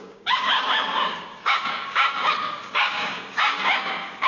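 Long-coated German shepherd puppy, about six weeks old, yapping: a run of about seven high-pitched barks in quick succession.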